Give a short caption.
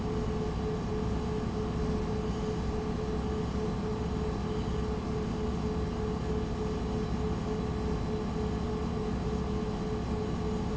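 MAN NG 313 articulated bus with a Voith automatic gearbox, heard from inside the passenger cabin, running steadily: a constant heavy rumble with a steady whine over it.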